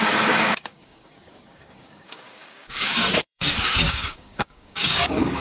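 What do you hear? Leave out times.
Kitchen preparation noises in quick succession: several short bursts of mixing and scraping noise with sharp clicks of utensils and containers on glass and foil between them, separated by quiet gaps.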